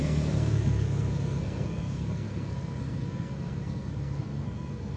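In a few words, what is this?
engine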